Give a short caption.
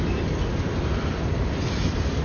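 Freight train's open-top hopper cars rolling past slowly, steel wheels on rail making a steady heavy rumble, with a steady high hiss above it.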